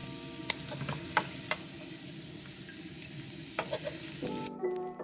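Sesame chicken and rice cakes being stir-fried in a nonstick wok: a steady sizzle, with sharp clicks as the wooden spatula and spoon knock against the pan.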